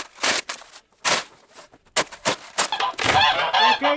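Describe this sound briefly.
Snow shovel scraping and chopping at packed snow in many quick strokes.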